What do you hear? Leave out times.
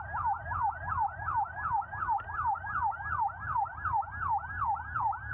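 Emergency vehicle siren wailing in a fast yelp.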